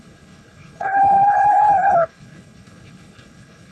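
Small owl giving one long whistled call about a second in, held on one pitch for just over a second and dipping at the end.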